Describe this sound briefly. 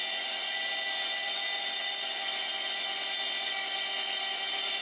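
Starter motor of a 5.0-litre BMW M70 V12 cranking the engine steadily on battery power alone, with no fuel or ignition, so the engine turns over without firing while oil pressure builds.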